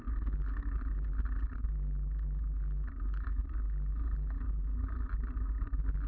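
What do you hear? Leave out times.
Steady riding noise from a bike on brick paving: wind rumbling on the camera microphone over tyre hum from the pavers.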